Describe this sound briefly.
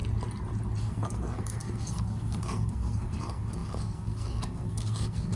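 Alaskan malamute puppy gnawing on a frozen carrot: faint, irregular crunching and clicking of teeth on the hard carrot, over a low steady hum.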